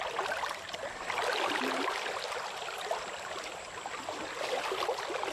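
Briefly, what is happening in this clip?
River rapids rushing and gurgling close by, the noise swelling and easing.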